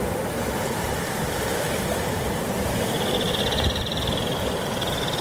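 Steady rush of a swollen river in flood. About two and a half seconds in, a high, rapidly pulsed animal trill rises over it for nearly three seconds, then stops.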